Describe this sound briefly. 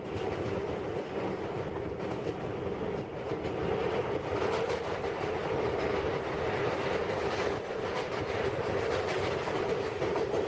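Kawasaki R142A subway car running steadily, heard from inside the car: a continuous rumble of wheels on rail with scattered clicks.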